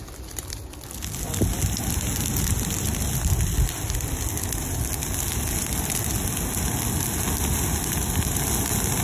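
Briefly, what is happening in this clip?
Brush fire burning through young pines and undergrowth: a steady rush of flames with many sharp crackles and pops.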